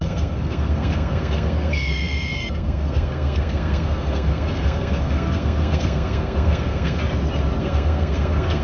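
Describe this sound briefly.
Heavy forging-shop machinery in a leaf spring factory runs steadily, a loud low hum with scattered clanks.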